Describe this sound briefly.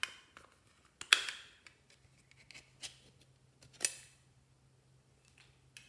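Small hinged metal tins being handled and opened: a series of sharp clicks and clacks from lids and tin edges.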